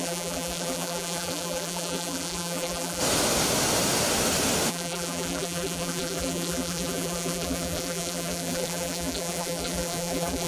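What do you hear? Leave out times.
Night insects trilling high and steady over a low wash of surf.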